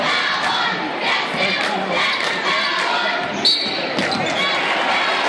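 Crowd noise filling a large gymnasium, with a basketball bouncing on the hardwood court. A brief high whistle, from a referee's whistle, sounds about three and a half seconds in.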